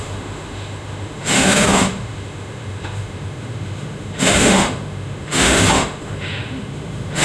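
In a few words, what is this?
sewing machine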